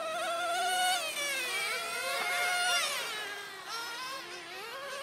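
Several 1/10-scale radio-controlled touring cars racing, their motors making a high buzzing whine whose pitch rises and falls with the throttle. Two or more pitches overlap, loudest about half a second in and again about two and a half seconds in.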